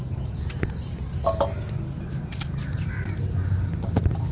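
A few light clicks of a knife and bananas against a stainless steel plate as the bananas are cut, with a bird calling faintly in the background.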